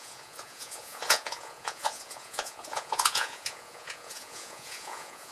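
Light, irregular clinks and taps of kitchen utensils against a container, the sharpest about a second in and a quick run of them around two and a half seconds in.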